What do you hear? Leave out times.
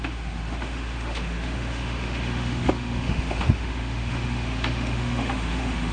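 Mini excavator engine running steadily under hydraulic load, with scraping and several sharp knocks as a steel 4-in-1 bucket attachment opens, closes and scrapes mud across concrete.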